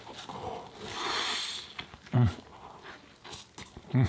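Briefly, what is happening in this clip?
Biting into and chewing a ciabatta breakfast sandwich, with small clicky mouth sounds.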